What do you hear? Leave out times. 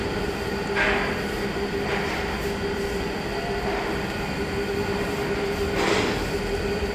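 Steady room hum with a constant tone, like a fan or air-conditioning unit.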